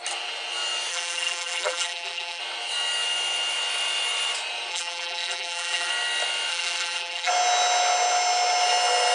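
A steady mechanical hum with a faint whine. About seven and a half seconds in it turns louder and steadier as a benchtop drill press's 1 3/8-inch Forstner bit starts boring into the wooden board.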